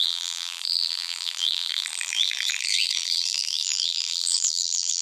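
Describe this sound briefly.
Several small birds chirping and singing in a busy, overlapping chorus of quick high chirps and trills that carries on without a break.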